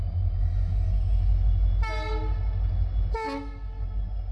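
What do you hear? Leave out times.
Twin WDP4D diesel locomotives with 16-cylinder two-stroke EMD engines running with a steady deep rumble while shunting.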